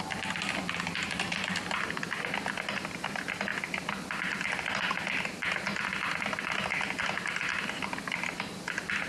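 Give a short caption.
Fast typing on a GK61 mechanical keyboard with Gateron optical red linear switches: a rapid, continuous run of key clacks.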